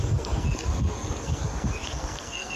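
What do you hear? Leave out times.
Birds calling in quick, short chirps and whistles over a steady high insect hiss.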